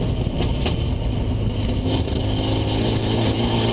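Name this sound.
race car engine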